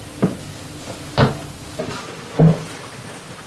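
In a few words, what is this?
cupboard door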